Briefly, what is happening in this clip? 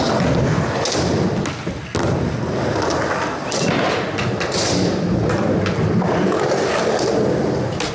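Skateboard wheels rolling across wooden ramps and floor in an indoor skatepark, with frequent sharp clacks and thuds of the board through the whole stretch.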